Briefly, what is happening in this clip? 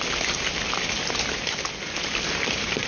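Steady rain falling, a constant hiss with many individual drops ticking sharply close by.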